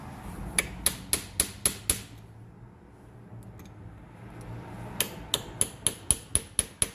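Light hammer taps on a steel punch, peening the tabs of a 1981 VW Rabbit blower motor's metal housing closed so it holds together. The taps are sharp and ringing, about four a second: a run of about six, then after a pause a run of about ten.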